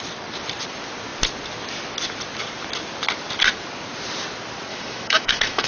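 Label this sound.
screwdriver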